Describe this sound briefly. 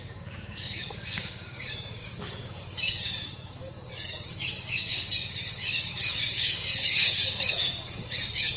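A big feeding flock of dusky-headed parakeets calling all at once: a dense, unbroken chatter of overlapping harsh squawks and chirps that swells and eases.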